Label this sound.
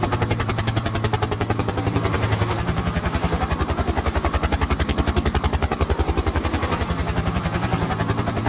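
engine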